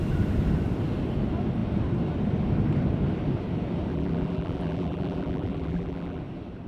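Steady low outdoor rumble with wind buffeting the microphone beside a parked airliner, fading out at the very end.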